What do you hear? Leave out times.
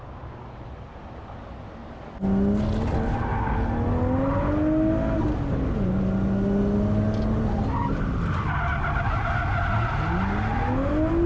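Nissan Skyline R32 drift car's engine, heard from inside the cabin, revving up and falling back again and again through a drift, with tyres squealing.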